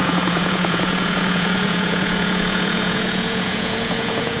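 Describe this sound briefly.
Helicopter running with its rotor turning: a fast steady rotor chop under an engine whine that slowly rises in pitch.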